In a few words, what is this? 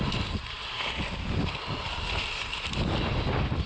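wind noise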